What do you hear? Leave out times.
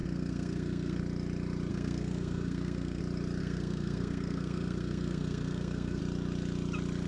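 An engine idling steadily, one unchanging low drone.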